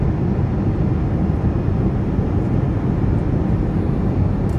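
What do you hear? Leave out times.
Steady cabin noise inside a Boeing 787-9 Dreamliner during its climb-out after takeoff: the jet engines and rushing air, heard by a window seat as an even, deep rumble.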